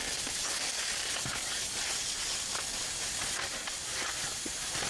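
Wood fire burning in a small steel wood stove: a steady hiss with scattered sharp crackles and pops, one louder pop about three and a half seconds in.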